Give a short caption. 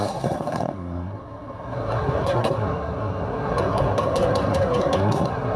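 Stick-welding electrode being scratched and tapped on a steel workpiece to strike an arc from a Benz MMA 120 inverter welder set to 120 amps: short sputtering crackles in several quick runs as the arc catches and dies, over a steady whine from the machine.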